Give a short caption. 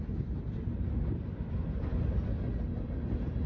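Freight train of empty centerbeam flatcars rolling past, a steady noise of steel wheels running on the rails.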